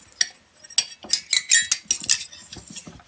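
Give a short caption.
Metal clinks and knocks of hand tools working on a two-stroke brush cutter engine's crankcase during disassembly. The sounds come in scattered short strokes with pauses between them.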